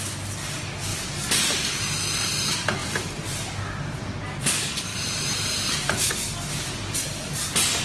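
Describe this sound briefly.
Insert-type resistance welding machine for copper-to-aluminium tube joints cycling.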